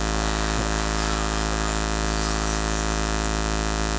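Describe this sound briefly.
Steady electrical mains hum from a live PA sound system, a low buzz with many fixed tones stacked above it, holding at one level throughout.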